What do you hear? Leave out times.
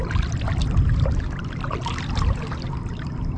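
Shallow seawater lapping and splashing close to the microphone in irregular small splashes over a low, steady rumble.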